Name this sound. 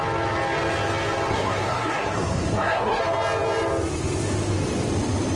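freight train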